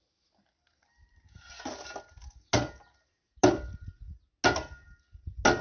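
Four sharp knocks about a second apart, each leaving a brief ringing tone, over a low rumble.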